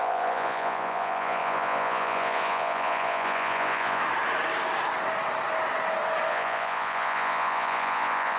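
Boeing 747 cargo jet's four engines heard from a distance as it taxis: a steady rushing jet noise with a faint whining tone that fades about six and a half seconds in.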